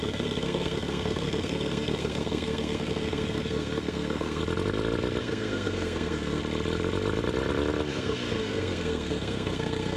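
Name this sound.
outboard motor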